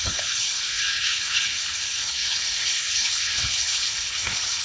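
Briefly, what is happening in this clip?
Steady high hiss of forest background ambience, with a handful of soft, short low thumps scattered through it.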